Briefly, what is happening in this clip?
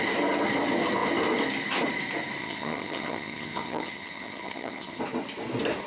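Interior of an electric commuter train braking to a stop at a station.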